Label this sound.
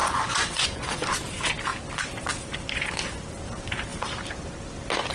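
paper cutting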